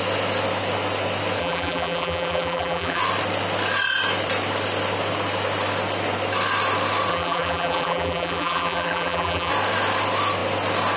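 Wood lathe running with a steady hum while a hand-held chisel scrapes and cuts a small wooden spindle. The cutting sound rises twice, briefly, around three and a half seconds in, the second time with a sharp squealing edge, and grows steadier and louder again in the second half.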